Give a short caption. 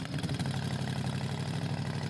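An engine idling with a steady, even pulsing rumble.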